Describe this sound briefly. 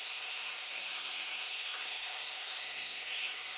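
Thin plastic sheet crinkling and rustling as it is wrapped by hand around a bottle cap.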